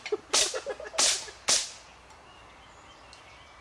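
Quick string of CO2 airgun shots, about two a second, smashing glass-ball targets. The shots stop about two seconds in.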